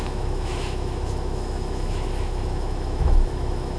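2012 VW Jetta's turbo-diesel engine idling steadily, heard from inside the cabin, with a single low thump a little past three seconds in as the DSG dual-clutch gearbox works through its basic-settings adaptation.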